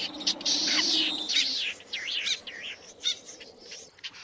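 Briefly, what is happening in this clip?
Snipe calling: many short, harsh notes in quick succession, over and over.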